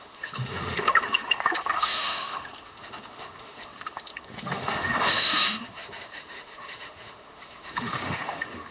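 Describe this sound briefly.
Scuba diver breathing through a regulator underwater.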